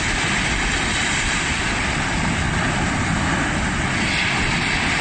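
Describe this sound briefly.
Small waves breaking and washing up a sandy beach.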